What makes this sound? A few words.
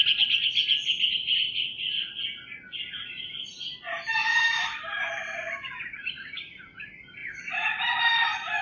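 rooster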